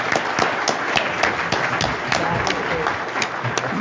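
Audience applauding, with single sharp claps standing out about three or four times a second over the crowd's clapping; it starts to die away near the end.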